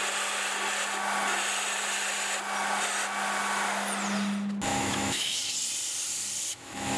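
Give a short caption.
A Milwaukee portable band saw running and cutting a steel plate with expanded metal tacked on.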